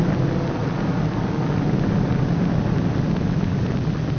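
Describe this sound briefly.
A steady, low rumbling roar with no clear pitch, holding level throughout.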